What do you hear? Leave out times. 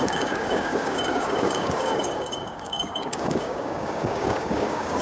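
Rigid plastic ahkio sled being towed over snow: a steady scraping hiss with irregular knocks as it bumps along, and a light metallic jingling.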